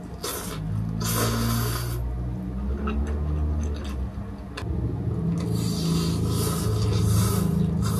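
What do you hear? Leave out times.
Tom yum instant noodles being slurped from a paper cup, in several short bursts, with a plastic fork scraping in the cup.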